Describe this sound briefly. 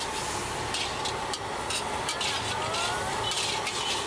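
Stir-frying in a large steel wok: the food sizzles in hot oil while a metal ladle repeatedly scrapes and clanks against the wok.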